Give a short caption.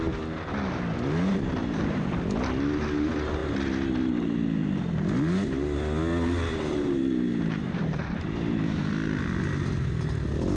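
Motocross bike engine heard from on the bike, revving hard and easing off again and again as the rider rides the dirt track.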